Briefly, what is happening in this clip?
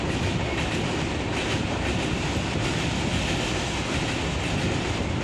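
Passenger train hauled by a WAP-7 electric locomotive running over a steel girder bridge.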